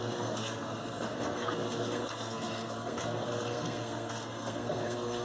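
Electrolux LT15F top-loading washing machine agitating: the agitator churns clothes through soapy water with steady sloshing and splashing over a low motor hum, a motor tone coming and going in stretches of about a second.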